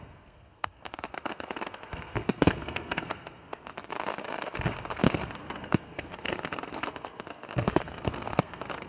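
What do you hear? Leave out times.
Aerial firework shells bursting in quick succession, with sharp bangs over a near-continuous crackle of many small stars.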